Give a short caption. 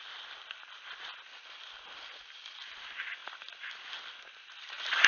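Footsteps through snow-covered tall dry grass.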